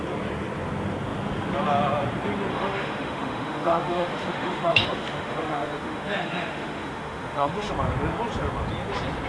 Recordings of the street at night from a 5th floor balcony. Mostly heard are a dog barking, a conversation between friends and the bell from a church.